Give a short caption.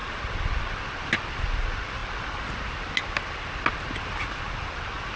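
Small hand tools tapping and clicking on a circuit board and workbench during hand-soldering.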